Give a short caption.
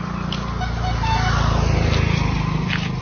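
Roadside ambience: birds chirping over a steady low hum.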